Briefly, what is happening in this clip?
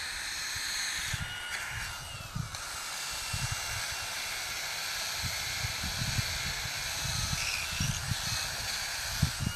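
Cordless drill spinning a wire brush against a rusty cast-iron fire hydrant, scrubbing off rust and old paint to prepare it for painting.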